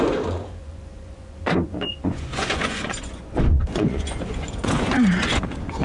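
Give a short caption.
Keys jangling and a series of knocks and thumps over a low steady rumble, typical of someone getting into a car and settling in.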